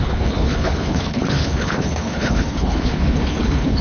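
Footsteps on a dirt woodland path over a low rumble. A thin, high, steady note is held for about the first three seconds.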